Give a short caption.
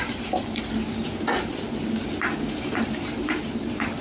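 Close-up eating sounds: the crisp, cracked topping of a bun crackling in sharp, irregular little clicks as it is pulled apart by hand and chewed.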